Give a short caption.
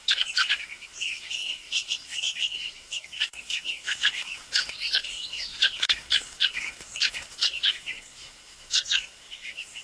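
Small birds chirping and squeaking.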